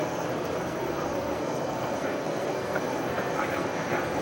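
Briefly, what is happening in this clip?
Distant voices and calls of football players and coaches on an open field over a steady low outdoor drone.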